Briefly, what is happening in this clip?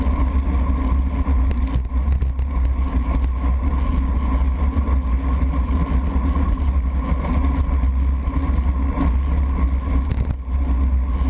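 Steady low rumble of wind and road vibration heard through a bike-mounted GoPro HD Hero sealed in its waterproof housing, as the road bike races along a wet street.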